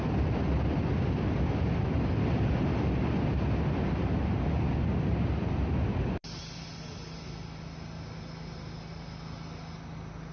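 New York City subway train running into an elevated terminal station: a loud, steady rumbling noise. About six seconds in it cuts off suddenly to the quieter, steady electrical hum of a stopped subway car, with a faint high whine.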